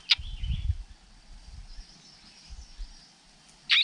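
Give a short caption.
Small songbird calling.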